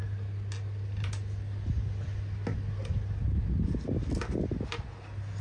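Small plastic building bricks clicking and rattling as they are picked through and pressed together, an irregular scatter of sharp clicks over a steady low hum.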